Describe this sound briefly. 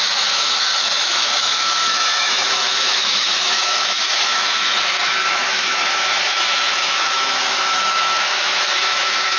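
iRobot Roomba robot vacuum running: a steady whirring hiss from its vacuum motor and brushes, with a thin high whine over it.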